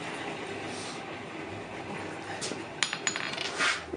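A steady hiss, then about three seconds in a few light metallic clinks and a short scrape as the red-hot iron workpiece, held in tongs, is laid on the steel anvil ready for hammering.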